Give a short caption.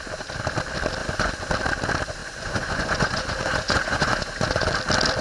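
Wind rushing and buffeting over a helmet camera's microphone while a BMW F800GS motorcycle rides at road speed, its parallel-twin engine running steadily underneath the wind noise.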